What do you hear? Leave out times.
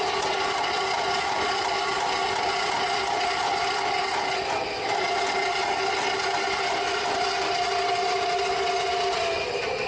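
Electric drum-type sewer snake running, its 18-inch drum spinning the steel cable in the drain line.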